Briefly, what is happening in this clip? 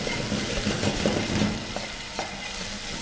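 Chicken cubes sizzling as they fry in oil in a saucepan, the water they released cooking off, with utensils scraping and clicking against the metal pans as they are stirred and whisked.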